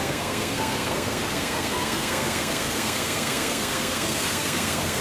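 Sternwheel of a paddle steamer churning river water: a loud, steady rush of splashing water.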